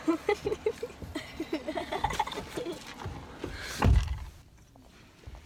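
Small knocks and rustles of someone climbing into a car, then a car door slammed shut with a heavy thunk about four seconds in.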